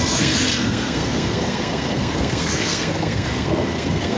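Steady road and engine noise from a moving vehicle, heard from on board, with heavy low wind rumble on the microphone. Short rushes of hiss come about half a second in and again near three seconds.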